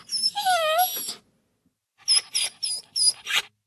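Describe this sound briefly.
Small dog whimpering.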